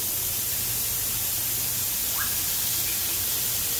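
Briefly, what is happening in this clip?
Steady hiss of lawn sprinklers spraying, over a low steady hum.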